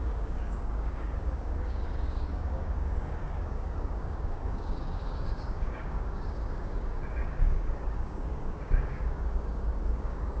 Kasteelheuvel, Bronkhorst, Netherlands - Kasteelheuvel, Bronkhorst
Birds, road and river traffic in distance.
Soundfield Microphone, Stereo decode.